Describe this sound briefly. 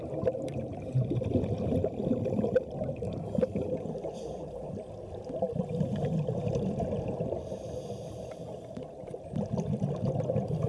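Muffled underwater sound through a camera's waterproof housing: scuba divers' exhaled air bubbling and rumbling, swelling and fading, with a steady hum underneath.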